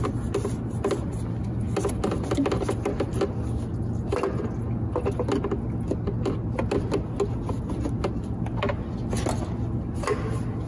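Irregular clicks and light knocks of a hand working the plastic oil filter housing cap loose deep in a BMW M43 engine bay, with a steady low hum underneath.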